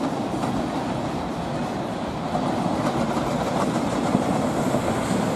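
Freight train, an electric locomotive hauling container wagons, passing close below, its wheels running on the rails; the noise grows slightly louder as the wagons go by.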